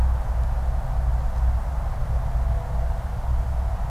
Moorlinse, Berlin Buch - near the pond, ambience
03:19 Moorlinse, Berlin Buch